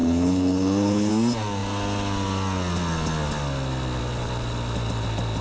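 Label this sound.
dirt bike engine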